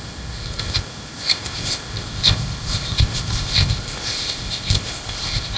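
Mora 122 carving knife slicing shavings from a basswood carving: a string of short, quiet cuts and scrapes at an uneven pace, the sharpest just before the end.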